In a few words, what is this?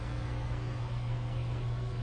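machine hum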